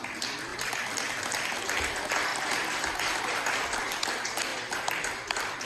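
A congregation applauding: dense, steady hand-clapping that thins out near the end.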